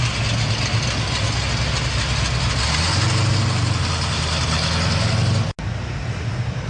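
Engine of an orange AMC AMX muscle car running, a V8, with a deep, steady note that shifts about two and a half seconds in.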